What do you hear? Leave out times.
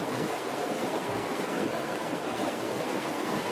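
Mutton curry with a litre of water boiling in the pot: a steady bubbling.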